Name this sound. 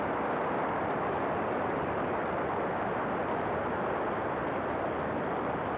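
ultralight aircraft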